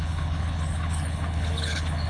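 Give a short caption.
Komatsu crawler bulldozer's diesel engine running steadily under load, with scattered clanks from the steel tracks.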